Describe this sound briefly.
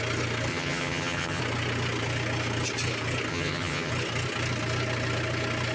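Farm tractor's diesel engine running steadily while under way on a rough track, an even low drone heard from the driver's seat.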